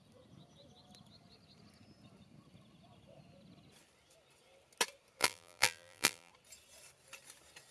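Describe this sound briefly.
Small folding shovel scraping and chopping into the ashes and soil of a burnt-out fire pit, burying the campfire's remains.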